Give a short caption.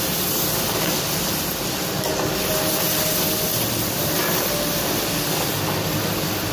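Batter-coated potato fries sizzling steadily as they deep-fry in hot oil in a kadhai.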